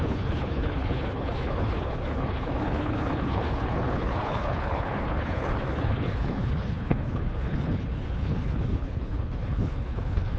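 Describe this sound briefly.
Motorcycle running under way, with a steady rush of wind over the microphone; the engine's pitch shifts a little as it rides.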